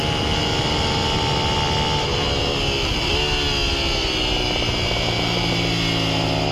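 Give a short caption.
Suzuki SV650's V-twin engine at racing speed, climbing in pitch under hard acceleration with sudden drops at each upshift.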